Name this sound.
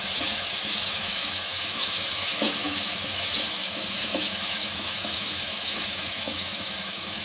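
frying food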